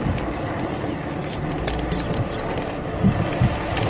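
Bicycle riding along a path: a steady rumble of tyres with wind on the microphone, and a couple of short thumps a little after three seconds in.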